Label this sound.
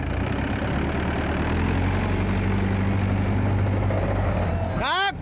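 tractor engine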